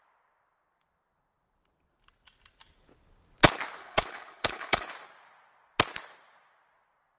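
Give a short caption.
CZ Scorpion EVO 3 9mm pistol fired in rapid semi-automatic strings.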